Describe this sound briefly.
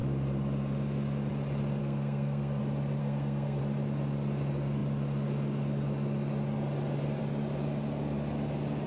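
Light aircraft's piston engine and propeller droning steadily, heard from inside the cabin during landing and roll-out.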